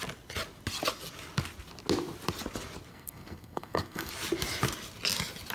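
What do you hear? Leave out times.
Printed paper cards and a brochure being handled and shuffled in a cardboard gift box: intermittent rustling and light taps.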